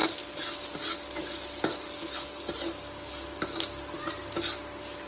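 A steel spoon scrapes and clinks against a metal pan again and again as onions are stirred, over the steady sizzle of the onions frying in mustard oil with turmeric and salt.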